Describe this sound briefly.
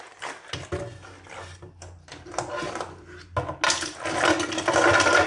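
Ice cubes clattering into the empty plastic pitcher of a Ninja blender.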